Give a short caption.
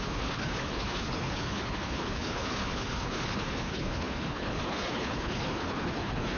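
Whitewater cascade rushing through a narrow granite gorge into a pool: a steady roar of falling water.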